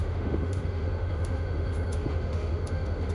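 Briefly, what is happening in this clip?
Diesel-electric freight locomotives, led by an EMD SD40-2M, running and rolling slowly past close by with a loud, steady deep rumble.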